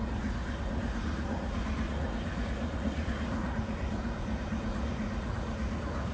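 Ford 5.0 Coyote V8 in a 2019 F-150 idling steadily, with a low even rumble, heard under the open hood. A sharp knock comes about six seconds in, and a click just before the end.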